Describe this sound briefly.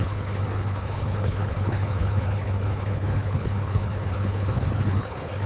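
Ford farm tractor engine running steadily.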